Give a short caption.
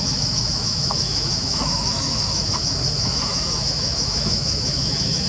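Steady, high-pitched insect chorus over a low rumble.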